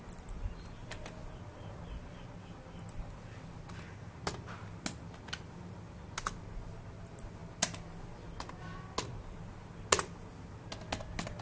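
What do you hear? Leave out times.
Computer keyboard typing: separate key clicks at an irregular pace, with a few louder keystrokes.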